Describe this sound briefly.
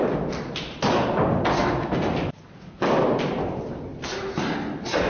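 Series of loud thumps and impacts from a hand-versus-stick sparring drill: strikes, blocks and feet stamping on the floor, each ringing on in the hall.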